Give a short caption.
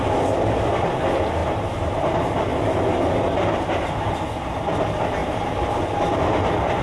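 Sotetsu 20000 series electric train running between stations, heard from inside the car: a steady rumble of wheels on rail, with several sharp clacks as the wheels pass over rail joints.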